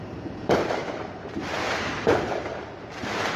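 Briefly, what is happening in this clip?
Fireworks going off.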